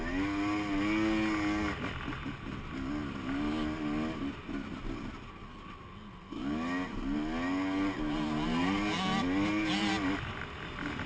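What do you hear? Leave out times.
Honda CR250 two-stroke motocross engine under hard riding, its pitch rising and falling in repeated surges as the throttle opens and closes, loudest in three stretches.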